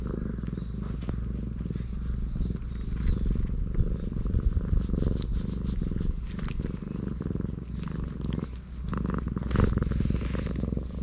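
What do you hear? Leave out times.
Cat purring loudly and continuously as it is stroked on the head and chin, a sign that it is enjoying the petting. Scattered soft clicks and rustles run over the purr.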